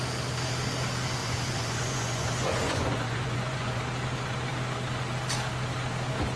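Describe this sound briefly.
Diesel engine of a KiHa 35-series railcar running steadily, heard from inside the car.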